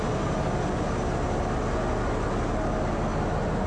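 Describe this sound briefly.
Steady, loud drone of running diesel machinery in a ship's engine room, with the six-cylinder Hyundai HiMSEN 6H21/32 diesel generators close by.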